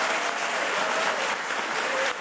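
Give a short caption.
Audience applauding, long and steady.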